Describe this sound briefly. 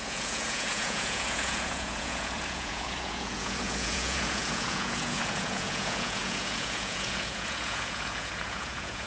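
BMW cars driving one after another through standing water on a flooded road, their tyres hissing and splashing through the water.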